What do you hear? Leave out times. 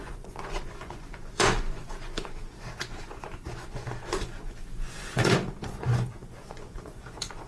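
Cheek pads being pulled out of an HJC i70 motorcycle helmet: a run of sharp, irregular clicks and snaps as the pads' fasteners let go of the shell, over a steady rustle of foam and fabric being handled.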